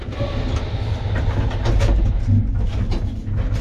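Old, rickety passenger elevator running: a low rumble with scattered rattles and clicks from the car.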